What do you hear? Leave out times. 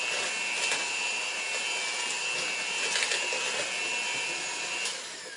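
Electric hand mixer running steadily, its beaters whisking thick cake batter in a bowl, with occasional clicks.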